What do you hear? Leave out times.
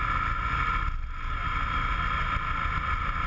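A vehicle's engine running at steady cruising speed with constant road and wind noise, picked up by a camera mounted on the vehicle.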